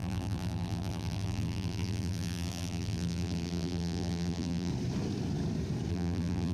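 Many motorcycles riding slowly past in a column, their engines running together in a dense low sound. It cuts off suddenly near the end, and a man's voice follows.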